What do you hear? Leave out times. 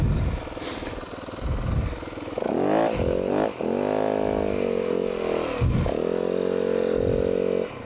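Dirt bike engine revving up and down over and over as it climbs a steep hill under load, with a few knocks.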